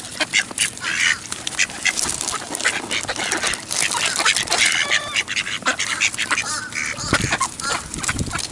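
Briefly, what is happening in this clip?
A crowd of mallard ducks quacking and chattering continuously at close range while feeding, with many sharp clicks and taps mixed in.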